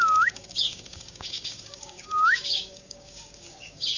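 Two short clear whistles, the first dipping and rising again near the start, the second a rising sweep about two and a half seconds in. They come with brief high chirps from a rose-ringed parakeet.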